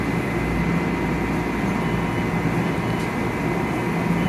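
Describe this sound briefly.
Steady machinery hum with a pulsing low drone and a steady high whine.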